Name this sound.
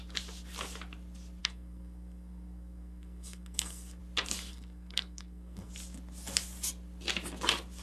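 paper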